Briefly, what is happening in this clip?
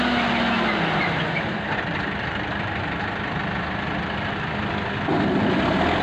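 Backhoe loader's diesel engine running under load as its front bucket works a gravel pile.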